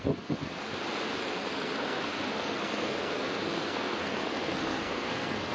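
Squall-line storm: heavy wind-driven rain in a steady, loud hiss, with wind gusts buffeting the microphone in the first half-second or so.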